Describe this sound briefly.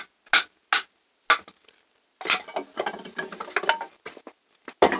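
Wooden baton striking the spine of an MTech fixed-blade knife, driving it down through a board.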